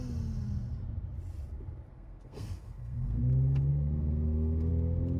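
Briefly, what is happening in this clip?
Car engine and road rumble heard from inside the cabin on a wet road.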